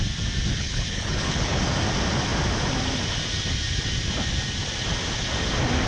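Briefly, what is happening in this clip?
Zip-line trolley running fast along the steel cable, a loud steady rush and rumble mixed with wind buffeting the microphone.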